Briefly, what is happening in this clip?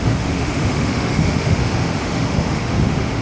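New York City Subway 6 train approaching and pulling into an elevated station, its steel wheels rumbling and clattering on the rails, with thin high wheel squeals at times. The sound grows louder as the train comes alongside.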